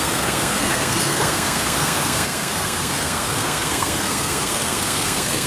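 Rushing mountain stream tumbling over rocks: a loud, steady rush of water that cuts off suddenly about five and a half seconds in.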